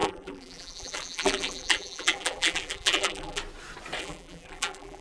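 Calves and a dog eating from a feed pan: faint clicks, licks and scuffs of muzzles in the pan, with a bird giving one rapid trill of high notes about a second in.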